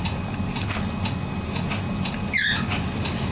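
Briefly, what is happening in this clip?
A dog and a cat play-wrestling, with four short high-pitched squeaks.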